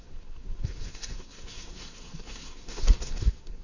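Plastic bubble-wrap bag crinkling and rustling as it is handled and opened, with a soft bump about three seconds in.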